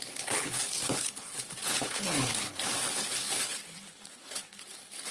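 Plastic air-cushion packing and paper packing crinkling and rustling as they are pulled out of a cardboard box by hand, with a few sharp crackles.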